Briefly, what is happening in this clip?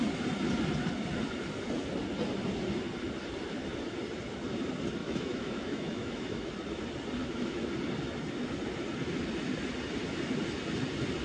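Steady rolling rumble of a Swiss EW I passenger coach's wheels on the rails, heard from an open window while the train moves through a rail yard.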